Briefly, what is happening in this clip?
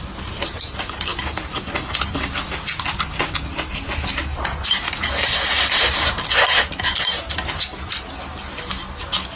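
Wooden chopsticks clicking and scraping against a ceramic plate as the last rice and meat are picked up, with close-up eating sounds. The clicks come irregularly throughout.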